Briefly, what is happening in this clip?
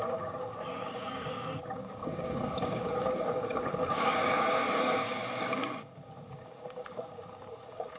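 Scuba diver breathing through a regulator underwater.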